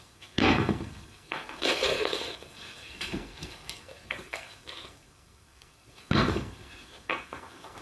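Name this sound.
shoe tapping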